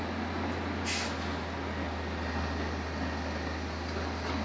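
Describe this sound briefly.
Railway track tamping machine at work.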